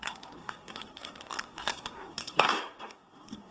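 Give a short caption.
Small clicks and taps of a plastic LED puck light's casing being handled and pulled apart.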